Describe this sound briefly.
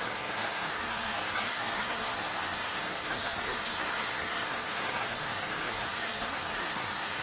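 Heavy thunderstorm rain pouring down onto a flooded street and yard, a loud, steady hiss of rain with no let-up.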